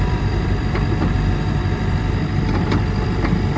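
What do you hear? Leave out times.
2016 Takeuchi TB290 mini excavator's Yanmar 3.319-litre diesel engine running steadily while the boom and arm are worked.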